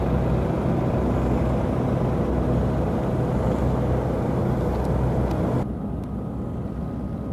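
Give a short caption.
A vehicle engine idling steadily, a low even hum under a constant hiss.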